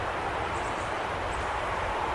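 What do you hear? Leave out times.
Woodland ambience: a steady rushing background noise with a low rumble under it, and faint, short, high chirps of small birds scattered through.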